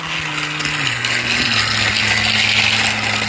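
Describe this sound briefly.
Battery-powered motorized Thomas toy engine running along plastic toy track, its small electric motor and gears whirring with a gritty rattle.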